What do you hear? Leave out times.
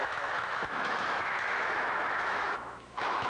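Rubber handball being struck by hand and smacking off the wall and wooden gym floor in one-wall handball rallies, a run of sharp impacts that echo in the hall, with sneakers squeaking on the hardwood.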